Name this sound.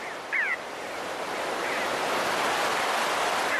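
ocean waves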